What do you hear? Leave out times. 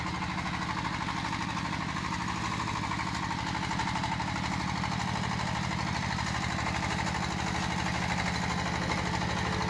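Korean-made single-cylinder diesel engine of a Cambodian 'tang-tang' farm machine running steadily, getting gradually louder.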